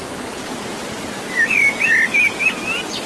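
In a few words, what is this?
songbird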